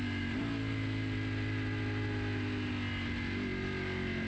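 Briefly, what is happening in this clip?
Ducati sport bike engine heard from on board at track speed.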